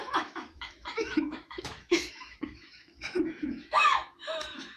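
Young women laughing in a string of short bursts.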